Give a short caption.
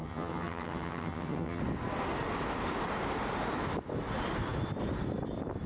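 Bombardier R62A subway train pulling out of an elevated station and accelerating away: a steady loud rumble of wheels on the steel track.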